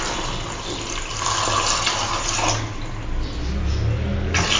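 Water poured from a jug into a cooking pot of macaroni and vegetables, splashing steadily for nearly three seconds, then a second short pour near the end.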